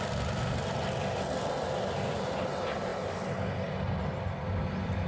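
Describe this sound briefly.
Avtoros MYL all-terrain vehicle running steadily as it drives across a field, spreading fertilizer.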